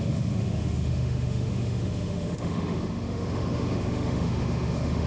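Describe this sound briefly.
Mercedes-Benz Citaro G articulated city bus heard from inside the passenger cabin, its diesel engine running steadily.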